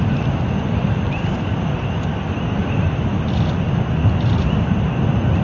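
Steady low roar of Kilauea's fissure 8 lava fountain erupting from a ground crack.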